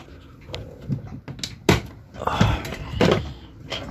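Handling noise on a workbench: a few sharp clicks and knocks, the loudest just before two seconds in and just after three seconds, with brief rustling between them.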